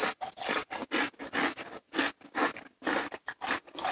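A hot-sauce-coated Nashville hot chicken flavoured potato chip being bitten and chewed: a run of crisp, irregular crunches, about two to three a second.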